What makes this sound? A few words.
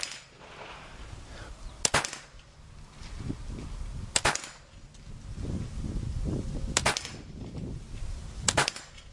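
rifle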